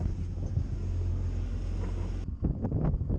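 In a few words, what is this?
tracked vehicle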